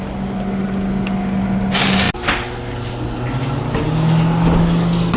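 Steady low hum of kitchen appliances. It is broken by a short loud rush of noise about two seconds in and a loud rattling clatter near the end.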